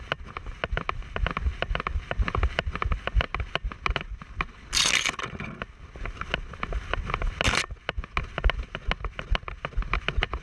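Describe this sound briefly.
Camera mount strapped to a trotting dog, thumping and rattling in a rapid, steady rhythm with each stride.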